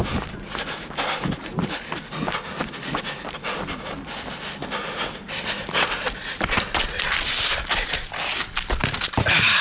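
A footballer panting hard close to the body-worn microphone, over footsteps and scuffs of shoes on a concrete court. A sharp thump near the end is the loudest sound.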